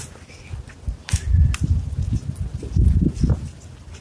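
A couple of clicks of the phone being handled close to the microphone, then irregular low thuds of footsteps walking away over the ground, the heaviest about three seconds in.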